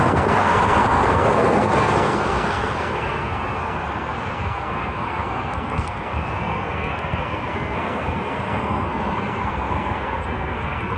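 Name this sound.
passing car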